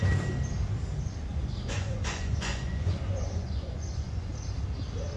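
Outdoor background: a steady low rumble with faint bird chirps and a few sharp knocks. The loudest knock comes just after the start.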